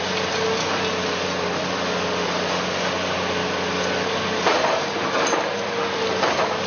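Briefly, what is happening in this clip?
A hydraulic demolition excavator runs with a steady engine and pump drone while its concrete crusher jaws crunch through reinforced concrete. Sharp cracks and falling debris break through now and then over a steady hiss.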